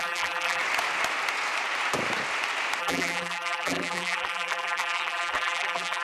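Audience applause: dense, steady clapping from a large crowd, with three dull thumps about halfway through.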